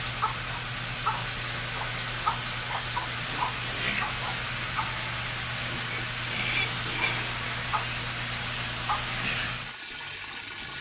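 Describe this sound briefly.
Power sprayer running: a steady motor hum under the hiss of the high-pressure water jet, with short high squeaks scattered through.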